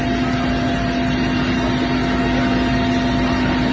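Helicopter engine and rotor noise heard from inside the cabin: a loud, steady drone with a constant hum.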